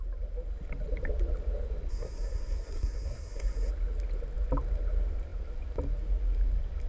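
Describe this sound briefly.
Bottlenose dolphins whistling underwater.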